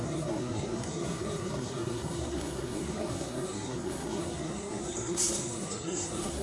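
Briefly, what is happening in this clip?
Cabin of a 2002 New Flyer D40LF transit bus under way: its Detroit Diesel Series 50 four-cylinder diesel and Allison B400R automatic transmission drone steadily.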